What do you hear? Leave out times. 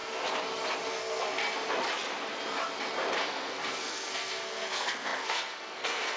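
Concrete block-making machine running: a steady hum from its motors and hydraulics, dropping out and returning now and then, under continual metallic clanking and rattling of the mould and steel pallets.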